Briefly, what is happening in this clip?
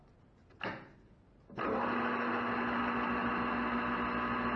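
A few sharp clicks.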